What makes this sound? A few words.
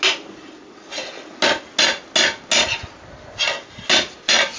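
hammer on anvil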